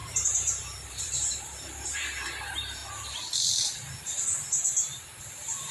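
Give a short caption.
Birds chirping.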